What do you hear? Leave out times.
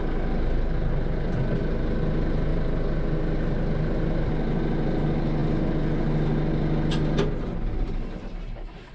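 Compact utility tractor's diesel engine running steadily, heard from inside the closed cab.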